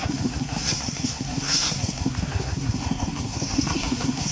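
Small single-cylinder engine running steadily at a low speed, with an even chugging of about eight beats a second.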